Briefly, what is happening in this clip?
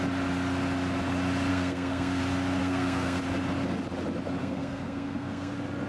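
Outboard motor of a small aluminium fishing boat running steadily under way, a constant engine drone with water and wind rushing past.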